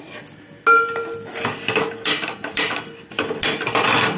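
A steel frying pan set down on a gas stove's burner grate: a sharp clank about a second in that leaves the pan ringing, followed by repeated metal clatter and scraping as it is shifted on the grate.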